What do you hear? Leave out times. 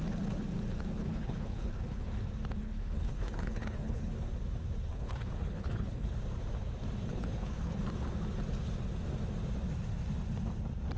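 Go-kart engine running hard at racing speed, heard from on board the kart, at a steady level throughout.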